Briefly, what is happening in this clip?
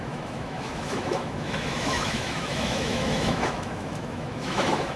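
Steady outdoor rush of river water and wind, swelling a couple of times.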